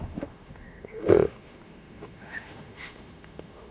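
Male koala giving one short, loud grunt about a second in, with a fainter sound just before it.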